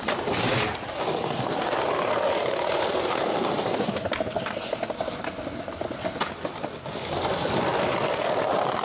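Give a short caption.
Skateboard wheels rolling over pavement with a steady rumble, broken again and again by sharp clacks of the board hitting the ground as tricks are popped and landed.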